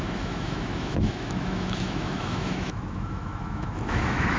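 A single sharp knock about a second in, as the car's sun visor is flipped shut, over a steady low cabin hum with the engine idling.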